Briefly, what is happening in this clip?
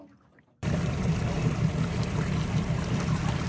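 A few faint small clicks.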